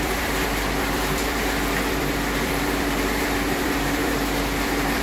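Steady mechanical hum with a constant hiss from running machinery, unchanging throughout.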